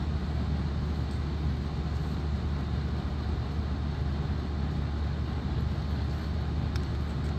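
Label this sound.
background rumble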